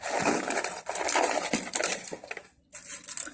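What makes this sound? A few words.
snack bag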